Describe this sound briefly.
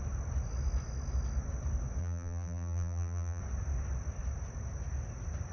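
Insects calling in a steady, high-pitched chorus over a low rumble.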